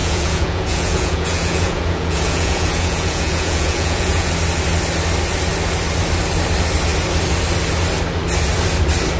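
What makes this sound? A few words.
spray paint can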